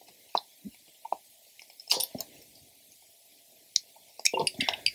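Plastic wiring-harness connectors on a Sur Ron electric dirt bike's controller being worked loose and unplugged by hand: faint scattered clicks and crackles, with a small cluster about two seconds in and a busier run near the end.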